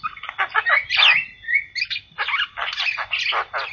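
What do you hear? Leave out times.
Javan myna (jalak kebo) singing vigorously in a long, varied run of harsh squawks and chirps.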